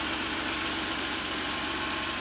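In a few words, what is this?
car engine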